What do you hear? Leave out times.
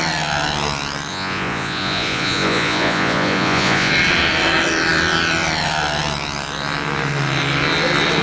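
Twin-engine four-wing control-line model airplane flying laps, its two small engines running steadily at full power.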